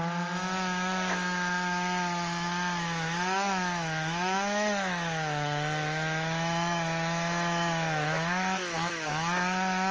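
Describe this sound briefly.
Two-stroke chainsaw running at high revs as it cuts wood.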